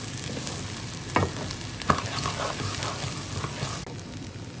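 Uncooked rice grains and sliced red onion frying in oil in a pot, sizzling, while a wooden spoon stirs and scrapes through them with scattered clicks. The sizzle drops suddenly quieter about four seconds in.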